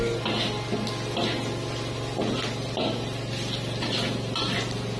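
Metal spatula scraping and clacking against a wok as sliced chilies are stirred into frying ground spice paste, over the sizzle of the oil. About six sharp clacks come at uneven intervals, the loudest about three seconds in.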